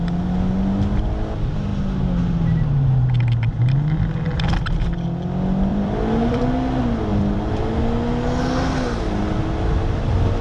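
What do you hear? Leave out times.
Car engine heard from inside the cabin while lapping a race track.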